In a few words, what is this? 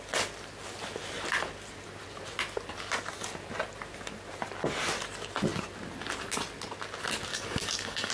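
packaging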